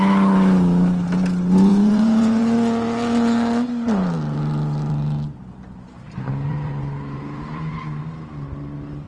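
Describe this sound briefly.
Bilcross car engine driven hard on the track, getting louder as it comes near, with its note rising and dipping through gear changes and a rough hiss from the tyres sliding while it is loudest.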